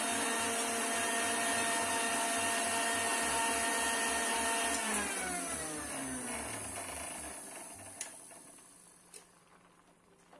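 Electric mixer grinder (mixie) running at steady speed, grinding a coconut, green chilli and mustard paste. About four and a half seconds in it is switched off and the motor winds down, its pitch falling until it stops a few seconds later. Near the end come a few light clinks from a steel spoon against the pan.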